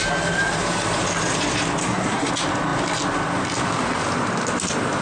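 Elevator car doors finishing their slide open, then steady background noise with a low hum coming in through the open doorway, broken by a few light clicks.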